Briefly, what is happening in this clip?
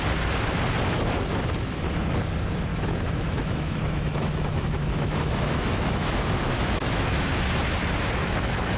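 Kawasaki motorcycle with an Akrapovič exhaust under way.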